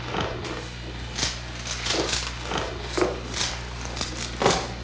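Irregular rustling and light knocks of people moving about and handling things, over a steady low hum.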